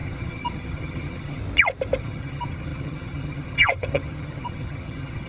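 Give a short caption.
Pedestrian crossing push button's audible signal.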